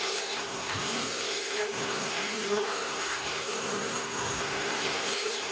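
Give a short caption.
Parkside PALP 20-Li B2 cordless air pump running as a blower, blowing dust out of a computer case: a steady motor whine over a rush of air.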